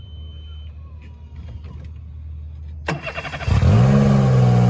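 Mercury 40 hp four-stroke outboard cranked about three seconds in. It catches within a second, then rises and settles into a loud, steady fast idle. The high idle is the fault, which the owner puts down to a failing idle air control (IAC) valve.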